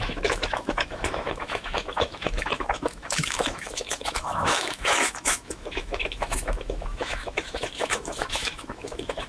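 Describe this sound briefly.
Close-miked chewing and biting of pizza, with many small crunching clicks of the crust and mouth sounds.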